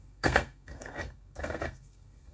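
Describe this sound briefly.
Plastic toy cookware clacking and scraping on a plastic toy stove: a pan and spatula handled, in scattered irregular clicks and knocks with a few short rustling scrapes.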